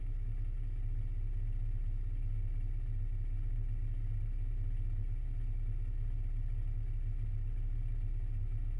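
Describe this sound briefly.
Aircraft engine and propeller idling steadily with the plane standing still, heard deep and loud from a camera mounted on the wing.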